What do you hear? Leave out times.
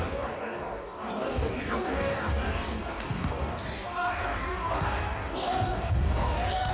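Volleyball being struck and bouncing in a large gymnasium: sharp slaps that ring in the hall.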